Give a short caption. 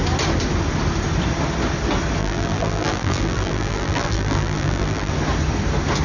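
Steady low rumble of airport apron noise around a parked airliner.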